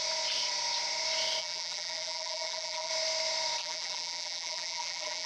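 A steady machine whine with hiss, like a small electric motor running, cuts off suddenly near the end. After it come faint soft rustles and clicks of hands working flour in a bowl.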